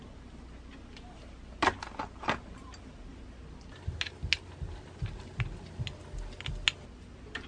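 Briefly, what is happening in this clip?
Kitchen handling sounds.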